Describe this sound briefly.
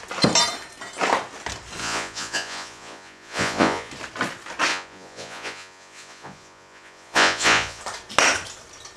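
Concrete cinder blocks of an old chimney base being broken apart with a steel bar: repeated sharp knocks and cracks, with chunks of masonry clinking and falling.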